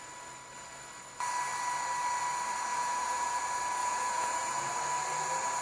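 Electric motor turning a large decorative propeller-like frame of metal arms, run from a push-button speed controller: a steady electrical whine and hiss, with a faint whine rising in pitch in the second half as it speeds up.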